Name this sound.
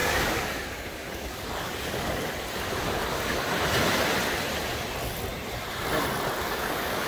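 ocean waves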